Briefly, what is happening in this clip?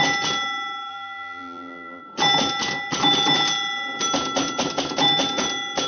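Gottlieb 1969 Airport electromechanical pinball machine scoring: its score bells ring again and again over the clatter of relays and score units.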